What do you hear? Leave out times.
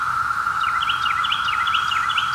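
Cicadas holding one steady, unbroken drone, the loudest sound.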